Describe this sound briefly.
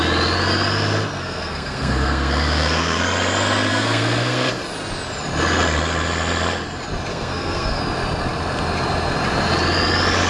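Nissan TD42T turbo-diesel straight-six through a 3-inch custom exhaust with one small muffler, heard at the tailpipe.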